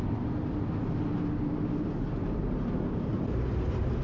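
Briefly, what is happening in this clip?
Passenger ferry's engines running with a steady low drone.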